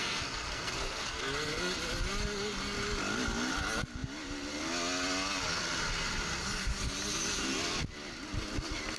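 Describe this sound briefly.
Dirt bike engine revving hard, its pitch climbing and dropping again and again as the rider accelerates, shifts and backs off around a motocross track.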